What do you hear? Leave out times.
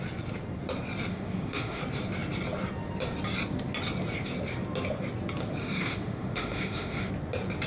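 Metal spoon stirring a thick mayonnaise dressing in a glass mixing bowl, clinking irregularly against the glass.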